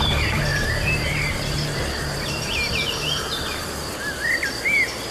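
Outdoor nature ambience: a steady, high-pitched insect trill with birds singing short chirps and rising and falling whistled notes scattered through it.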